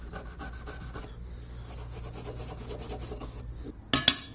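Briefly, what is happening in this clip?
A steel Stanley plane iron rubbed by hand on abrasive, a dry scratchy rasp in several spells of quick back-and-forth strokes with short pauses between.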